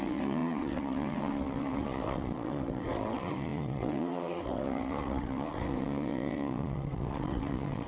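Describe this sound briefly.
Kawasaki motocross bike's engine from on board, its pitch rising and falling again and again as the throttle is opened and shut and the gears are changed, with a couple of brief lulls.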